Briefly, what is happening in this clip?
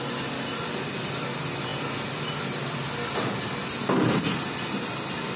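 Mobile truck-loader belt conveyor running with a steady mechanical hum as its boom is lowered.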